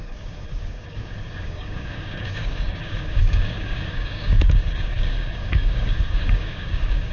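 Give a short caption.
Wind rushing over a bike-mounted camera's microphone while riding, with a steady low road rumble and several sharp knocks.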